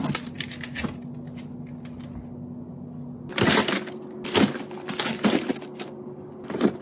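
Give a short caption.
Plastic and paper frozen-food packages crinkling and rustling as they are handled in an open freezer drawer, over the steady hum of the refrigerator.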